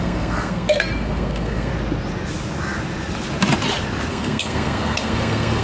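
A few short clinks of stainless steel lids and serving utensils against steel food containers, spaced a second or more apart, over a steady street background hum.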